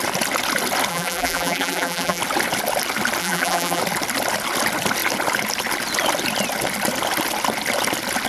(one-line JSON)
{"title": "La Calera, Cundinamarca, Colombia - Arroyo", "date": "2013-05-26 06:04:00", "description": "sonido del agua.", "latitude": "4.72", "longitude": "-73.93", "altitude": "2989", "timezone": "America/Bogota"}